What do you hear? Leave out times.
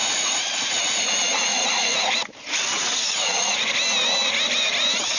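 Ice auger with a blue spiral cutting head boring a hole through the ice: a continuous scraping sound with wavering high squeals as the blades cut.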